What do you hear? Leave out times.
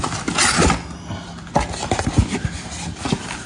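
Cardboard trading-card mega box being handled and opened: rustling and scraping of cardboard, with a few light taps and clicks, as the inner tray of packs is pulled out.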